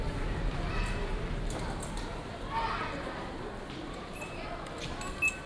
Yuanlin Station, 彰化縣員林市 - Walking in the Station
Walking in the Station, From the station platform, To the station hall, Go outside the station